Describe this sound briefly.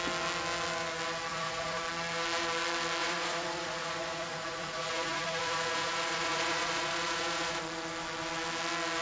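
F330 quadcopter's four brushless motors and propellers buzzing in flight, a steady multi-tone whine.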